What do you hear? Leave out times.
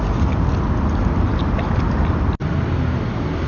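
American Bully dog chewing and crunching napa cabbage kimchi from a hand, with many small crisp clicks over a steady low rumble.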